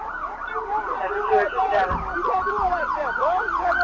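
Police siren in fast yelp mode: a rapid rising-and-falling wail of several sweeps a second, growing slightly louder.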